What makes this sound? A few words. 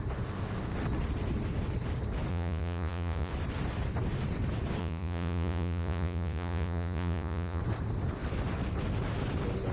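go-kart engine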